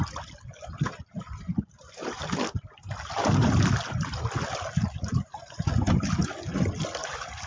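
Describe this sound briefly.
Water splashing and sloshing in irregular surges, loud and uneven.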